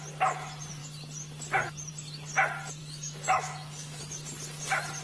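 A dog barking in short single barks, about one a second with uneven gaps, over a steady low hum.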